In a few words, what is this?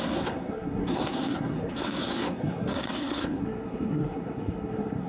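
scraping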